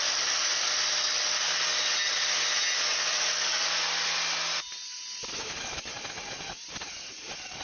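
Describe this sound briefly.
Work on a cast aluminium oil pan.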